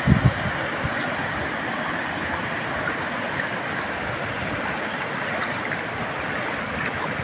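Steady rushing noise of river water and wind, with a couple of low wind buffets on the microphone about half a second in.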